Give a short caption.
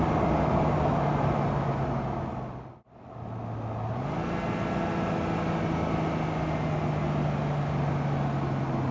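Opel Omega's 3.2-litre 24-valve V6 and Jetex rear exhaust box under way: the engine note climbs as the car accelerates, holds loud and steady.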